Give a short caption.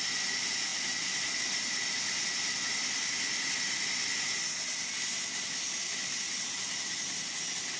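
Large vertical band saw running and ripping a log lengthwise: a steady high whine over a constant hiss.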